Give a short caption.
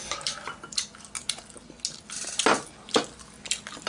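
Chopsticks clicking and scraping against plates and bowls while eating, with some chewing.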